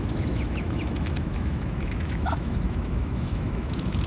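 A few faint, short mallard calls, one about halfway through falling in pitch, over a steady low rumble.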